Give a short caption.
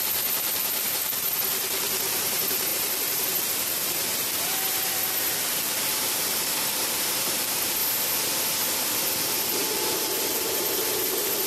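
Small turbine jet engine starting and running on a test stand, a loud steady rushing roar.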